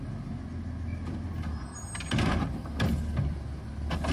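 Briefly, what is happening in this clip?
Heil front-loader garbage truck's diesel engine running.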